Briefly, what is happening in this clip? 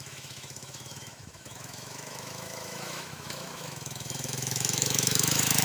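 A motorcycle with a sidecar passing on the road.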